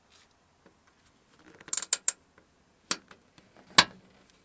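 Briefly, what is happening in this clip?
Pliers working an old plastic hood prop rod clip loose from the car's sheet-metal body: a series of sharp clicks and snaps.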